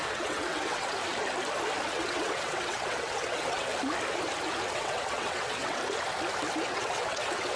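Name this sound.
running water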